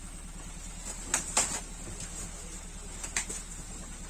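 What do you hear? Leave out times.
Rustling and scraping as camouflage fabric and cardboard boxes are handled and shifted, in a handful of short bursts.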